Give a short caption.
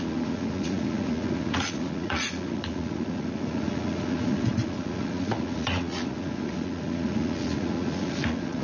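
Kitchen knife chopping young papaya into cubes on a wooden cutting board.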